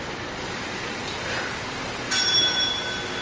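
A small bell dings once about two seconds in and rings out for about a second, a bright metallic ring. It is an interval-timer signal marking the change to the next exercise.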